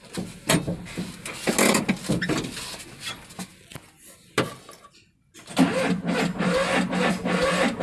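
Vehicle's starter motor cranking the engine in a steady rhythm for about five seconds, starting about five and a half seconds in, without the engine catching: the battery is too weak to start it. Before that, a few clicks and knocks, the loudest about one and a half seconds in.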